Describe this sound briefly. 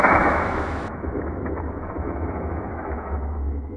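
Toy RC gel-ball tank firing soft water-bead pellets from its turret: a sharp snap.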